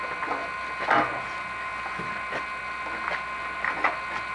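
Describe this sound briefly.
Electric motor of a chimney-inspection camera rig running at a steady whine while the camera is hauled back up the flue, with scattered knocks and scrapes as the camera head bumps the flue walls.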